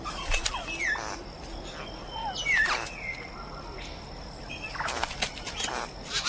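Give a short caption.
Male satin bowerbird calling in its courtship display: scattered clicks and short falling chirps.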